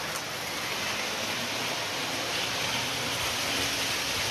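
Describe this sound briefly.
Lionel O-gauge model trains running on three-rail track: a steady whirring rumble of the wheels and motors, with a low hum under it.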